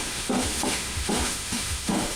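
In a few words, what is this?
stirring pan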